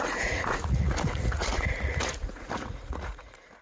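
Footsteps of a hiker walking up a rocky dirt trail, about two steps a second, fading out and stopping shortly before the end.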